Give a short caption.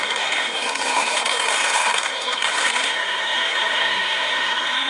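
Hydraulic pump of a radio-controlled model Volvo excavator whining steadily while it works the boom and bucket in sand.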